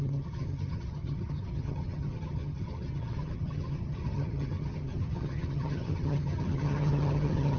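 Classic car's engine running at low, steady speed as it rolls slowly, heard from inside the cabin as a deep rumble. It grows a little louder about seven seconds in.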